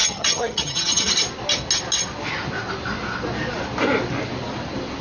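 A steel butcher's knife scraped rapidly against a second blade, honing its edge in quick metallic strokes of about five a second. The strokes stop about two seconds in, leaving market voices and bustle.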